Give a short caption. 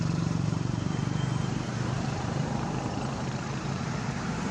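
Motor vehicle engine passing.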